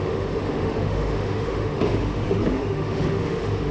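Steady low rumble and hiss of a large cruise ship moving slowly through the harbour.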